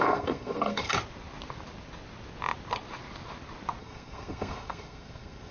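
Rustling of a nylon winter coat as it is pulled and shifted across the sewing machine table, loudest for about a second near the start with a few clicks mixed in. Later come a few short, sharp clicks and snips as scissors are brought in to trim the thread.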